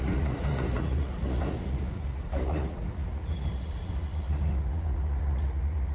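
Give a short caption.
Ainokaze Toyama Railway 521 series electric train pulling out, its cars rumbling and clattering past over the rails.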